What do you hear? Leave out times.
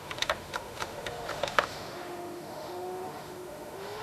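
Radio-controlled model airplane's motor and propeller droning. It fades as the plane flies far off.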